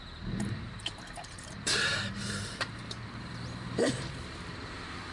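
A man sneezes once, loudly and suddenly, about four seconds in. Before it, water trickles from a bottle into a metal cup.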